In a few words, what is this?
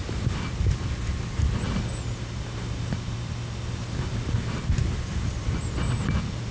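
paintbrush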